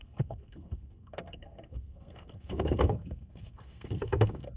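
Small fishing boat at sea: a steady low rumble of water around the hull, with two louder thumps about three seconds and four and a half seconds in.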